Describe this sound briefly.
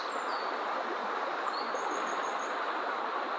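Fast-flowing river rushing in a steady, even noise.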